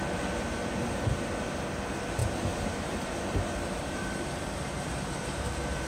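Steady machinery hum with a faint high whine running through it, broken by three soft low thumps about a second apart.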